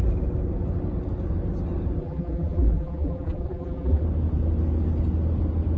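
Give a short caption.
Steady low drone of a vehicle driving at highway speed, heard from inside the cab: engine and road noise that holds an even level throughout.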